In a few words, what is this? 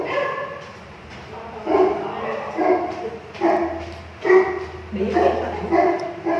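dog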